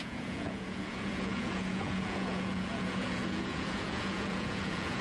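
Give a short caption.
Steady hum of a Boeing 777-300ER's cabin air conditioning on the ground during boarding: an even rush of air over a constant low drone.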